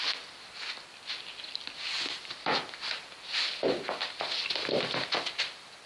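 Scattered rustling and soft thuds from a cat dragging and dropping a ring of sausage on a carpet, with a few sharper knocks in the middle, then quieter near the end.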